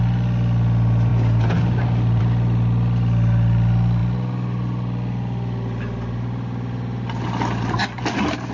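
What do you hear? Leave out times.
Yanmar mini excavator's diesel engine running steadily while the bucket breaks into an old wooden garage: scattered cracks and knocks of splintering boards and falling debris.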